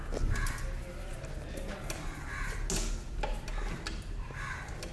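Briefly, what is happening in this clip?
Scattered sharp clicks and taps from wires and terminals being handled at a wall-mounted distribution board of MCBs and an isolator.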